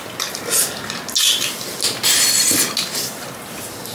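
Close-miked eating sounds of stewed fish: a few short wet smacks of lips and fingers, and a longer sucking sound about two seconds in as meat is pulled off the bones.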